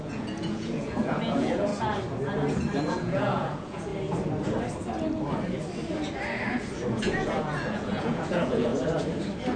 Ambient sound from the Restaurant Asador El Tormo, in Brihuega, Spain
Sonido ambiente del Asador El tormo, en Brihuega, Guadalajara.
Recorded with Tascam DR-07X
16 bit
Sound recording by Juan Jose Dominguez.